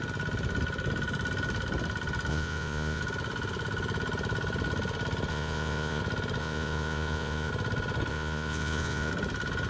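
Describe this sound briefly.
Single-cylinder diesel engine of a two-wheel walking tractor running steadily while it pulls a loaded trailer through deep mud, with a steady high-pitched whine over the engine note.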